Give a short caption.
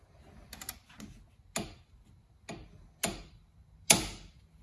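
A socket wrench tightening the nuts of a brake caliper: irregular metal clicks and knocks.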